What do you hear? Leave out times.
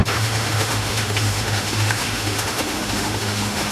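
Water trickling steadily into a garden pond.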